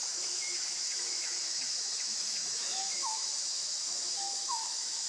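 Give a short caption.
Steady high-pitched drone of insects.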